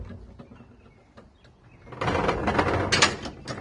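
Wooden fence gate and its latch rattling, scraping and clicking, a burst of noise from about two seconds in to about three and a half, with sharp clacks near its end and a few lighter clicks after.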